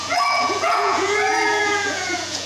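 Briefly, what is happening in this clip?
Dog howling: several long calls that slide down in pitch, coming in bouts with short gaps between them.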